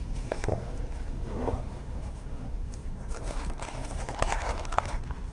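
Thin Bible pages rustling faintly as they are leafed through, in scattered soft bursts with a flurry about one and a half seconds in and another near the end.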